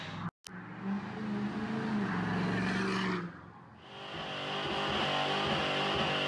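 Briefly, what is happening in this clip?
Ford Mustang engines revving hard in short clips cut abruptly together: a Fox-body Mustang held at high revs on a chassis dyno, and after a brief dropout a Mustang revving through a burnout.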